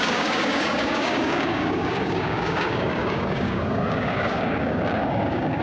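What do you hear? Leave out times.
F-35A Lightning II's Pratt & Whitney F135 jet engine roaring steadily through a demonstration maneuver.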